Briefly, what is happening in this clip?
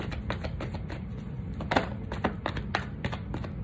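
A tarot deck being shuffled by hand.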